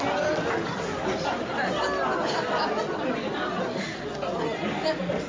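Audience chatter: many voices murmuring and talking over each other in a hall, slowly getting quieter as the laughter from the joke dies down.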